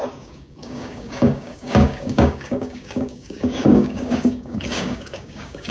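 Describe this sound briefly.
Two dogs licking their empty bowls clean: irregular wet lapping and slurping, with the bowls knocking and scraping against the table and stool.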